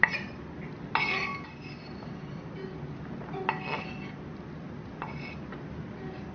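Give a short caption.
A kitchen knife scraping chopped vegetables off a bamboo cutting board into a silicone food container, with a handful of sharp, briefly ringing clinks as the blade knocks against the board and container.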